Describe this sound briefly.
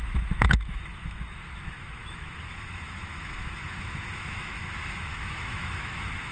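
Wind buffeting the microphone of a camera mounted on a mountain bike riding fast downhill, over a low rumble of tyres on the road surface.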